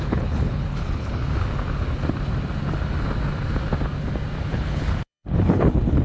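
Wind rushing over the microphone of a moving motorcycle, with the engine running low underneath. The sound cuts out briefly a little past five seconds in and comes back somewhat louder.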